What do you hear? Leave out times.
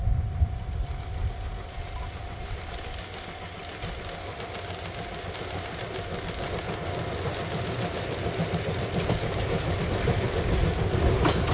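Steam-hauled train led by the C57 180 passing by, its wheels clattering rhythmically over the rail joints.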